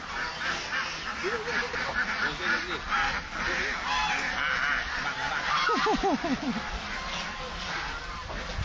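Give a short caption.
A large flock of domestic ducks quacking continuously, many calls overlapping.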